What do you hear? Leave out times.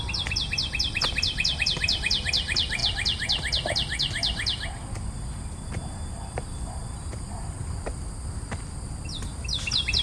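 Forest wildlife: a steady high insect hum.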